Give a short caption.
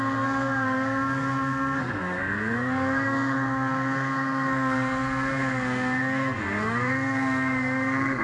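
Ski-Doo snowmobile engine with a GGB aftermarket exhaust, held at a steady high pitch under throttle in deep powder, dipping and climbing back again and again as the throttle is let off and reapplied.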